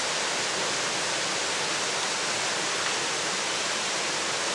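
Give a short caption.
Steady rushing of a flowing stream, an even hiss with no rhythm.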